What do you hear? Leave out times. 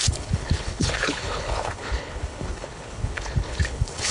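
Slush and water sloshing and splashing in an ice-fishing hole as it is skimmed clear with an ice skimmer and a tip-up is set down into it. There are several short splashy swishes.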